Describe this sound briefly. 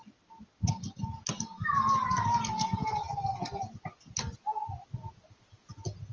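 Computer keyboard typing: faint, irregular key clicks.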